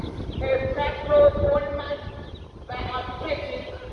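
Group of protesters chanting in unison at a distance, in phrases of one to two seconds with short breaks, over a low rumble.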